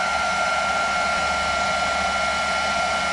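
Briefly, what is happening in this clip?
A few sharp clicks and snips of scissors trimming plastic.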